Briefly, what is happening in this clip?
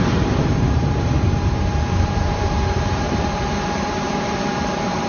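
Boeing 757-200 jet engines running at high power as the airliner climbs away low over the airfield: a loud, dense rumble with a steady whine through it, easing slightly as the plane pulls away.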